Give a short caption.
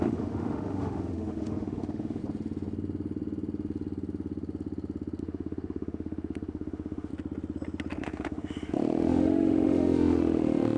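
Benelli TNT 125's single-cylinder four-stroke engine under way, heard from the rider's helmet.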